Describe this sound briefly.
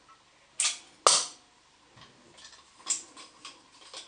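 Manual caulking gun clicking as its trigger is squeezed to push grab adhesive onto a timber batten.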